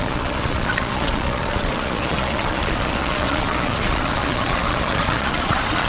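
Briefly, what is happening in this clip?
Steady rush of rain and running water.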